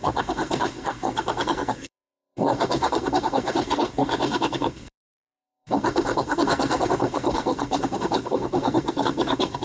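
A coin scraping the scratch-off coating from a paper scratch card in rapid back-and-forth strokes. The strokes come in three spells with short silent breaks between them.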